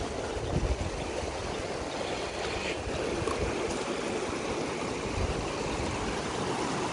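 Small mountain river rushing over boulders and rapids, a steady rush of water. A few low thumps about half a second in.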